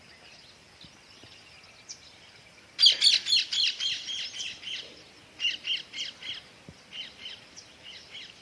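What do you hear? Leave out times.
Green parakeets calling in chirps and short squawks, coming in scattered bursts.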